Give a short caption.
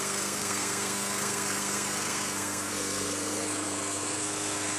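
A Honda 5.5 hp lawn mower engine on a self-propelled mower running steadily at a constant speed, just after its carburetor was cleaned and its choke linkage adjusted.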